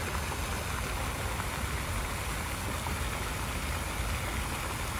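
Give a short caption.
Wind buffeting the microphone outdoors: a steady hiss with a low rumble that rises and falls.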